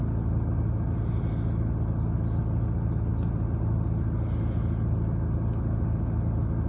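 BMW 118d's four-cylinder diesel engine idling steadily, heard from inside the cabin.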